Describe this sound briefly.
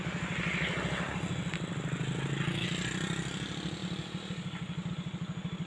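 Motorcycle engine running close by, a fast, even beat of firing pulses.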